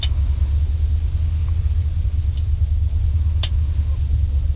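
A steady low rumble, with two sharp clicks, one just after the start and one about three and a half seconds in.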